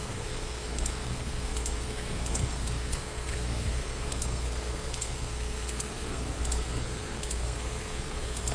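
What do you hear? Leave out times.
Sparse, faint computer mouse clicks, spaced irregularly, over a steady recording hiss and low electrical hum.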